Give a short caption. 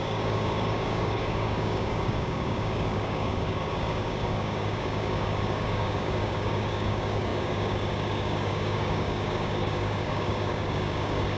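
A vehicle's engine running at a steady pitch as it travels along the road, with a constant rush of noise underneath.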